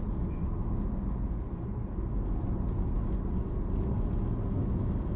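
Steady road and engine noise inside a moving car's cabin, a low rumble at highway speed, which cuts off suddenly near the end.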